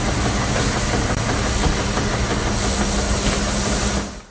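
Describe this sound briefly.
Film soundtrack played back from an HDMI capture.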